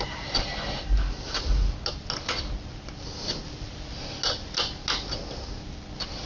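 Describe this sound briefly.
Hex key turning a socket-head screw into a small wooden disc clamped in a metal vise: irregular light clicks and short scrapes as the key is worked and repositioned.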